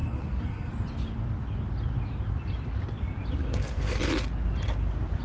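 Steady low outdoor rumble with faint bird chirps; about four seconds in, a brief hissing slurp as an iced drink is sipped through a straw.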